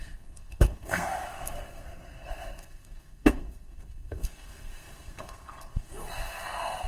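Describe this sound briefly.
A soft-faced mallet tapping the metal end cap of an electric dirt bike's motor down onto its housing, seating the cap during reassembly.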